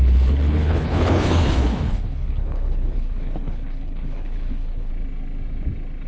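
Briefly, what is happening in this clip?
Vehicle driving through loose sand on Falken Wildpeak AT Trail tyres.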